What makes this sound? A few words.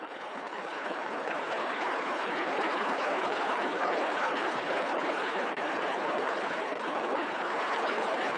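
river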